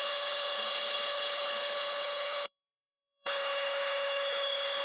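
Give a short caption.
A CNC mill's spindle runs with a loud, steady high whine as its bit cuts into soft florist's foam.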